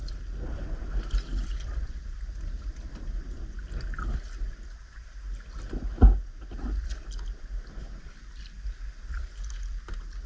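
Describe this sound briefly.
Sea kayak being paddled: water splashing and lapping at the hull.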